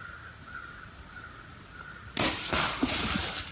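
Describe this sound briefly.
Compound bow shot at a whitetail buck.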